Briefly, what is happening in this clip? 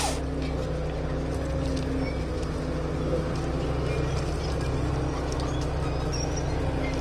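Forestry harvester's engine and hydraulics running steadily, heard from inside the cab.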